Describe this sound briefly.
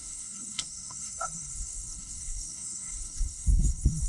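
Chickens clucking now and then, with scattered short pecking clicks, over a steady high hiss.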